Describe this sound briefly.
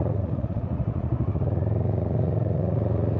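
Motorcycle engine heard from the rider's seat, running steadily and pulling away several times, its pitch rising under throttle and falling as it eases off.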